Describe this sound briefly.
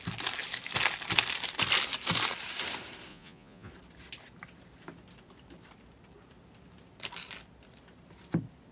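Plastic wrappers of Donruss Optic basketball card packs being torn open and crumpled.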